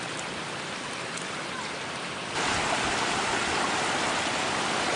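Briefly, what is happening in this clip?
Shallow floodwater running across a road, a steady splashing hiss, with scattered small splashes and knocks from catfish thrashing in the water and hands grabbing at them.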